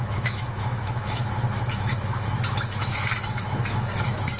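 A steady low hum, with a few faint, short clicks scattered through it.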